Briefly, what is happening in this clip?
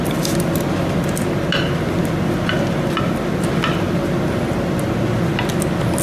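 A wide flat-blade screwdriver clicking and scraping against metal as it is worked around the drive shaft's rubber gaiter to lever it off the BMW K1200S gearbox: a dozen or so scattered light clicks.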